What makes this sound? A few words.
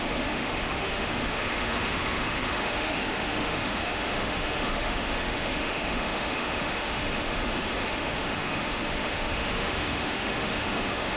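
bus engine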